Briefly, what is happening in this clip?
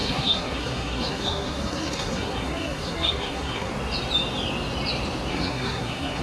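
Several songbirds singing and calling outdoors over a steady low background rumble.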